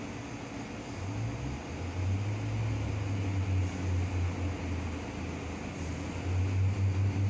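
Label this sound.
diesel train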